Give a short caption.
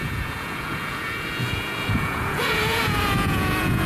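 DJI Mavic quadcopter drone flying, its propellers whining in several thin tones that drift up and down in pitch as the drone manoeuvres, over an irregular low rumble.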